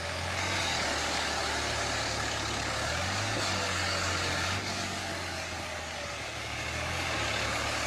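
Fiat Ghazi tractor's diesel engine working hard as it drags a cultivator through flooded paddy mud, the wheels churning water and mud. The engine note rises and falls a few times, with a rise about three and a half seconds in.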